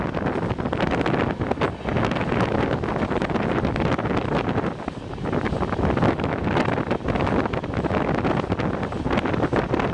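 Wind rushing over the microphone from outside a fast-moving express passenger train, over the running noise of the train's wheels on the track. Loud and steady, with many small irregular knocks and gusts.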